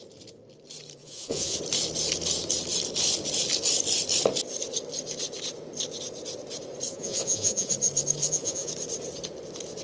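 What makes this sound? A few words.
hand file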